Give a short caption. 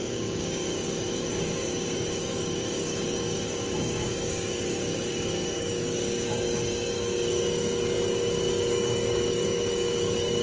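Haas TM2 toolroom mill's spindle running at a steady 4000 rpm, a steady hum with a faint high whine.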